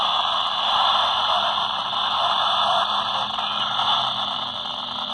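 Baofeng UV-5RE handheld FM transceiver hissing with steady radio static: the noise of a weak, distant 70 cm repeater signal, with a faint low steady tone underneath.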